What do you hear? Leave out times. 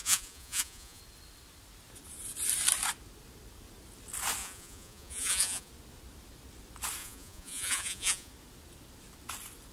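Plastic sheeting and plastic sacks crinkling and rustling as they are handled, in short, irregular bursts.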